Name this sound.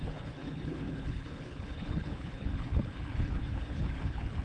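chicken plucker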